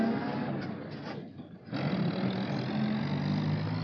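School bus engine accelerating as the bus pulls away, with a rising whine at first. The sound drops briefly about one and a half seconds in, then carries on steadily.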